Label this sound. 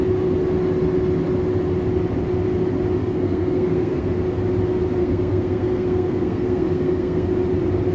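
diesel engine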